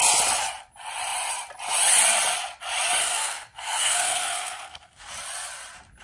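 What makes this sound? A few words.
toy robot motor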